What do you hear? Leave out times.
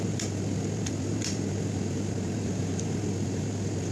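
A steady low hum.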